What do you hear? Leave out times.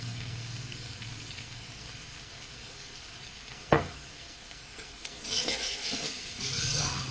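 Vegetables sizzling in oil in a metal kadhai as a metal spatula stirs and scrapes through them.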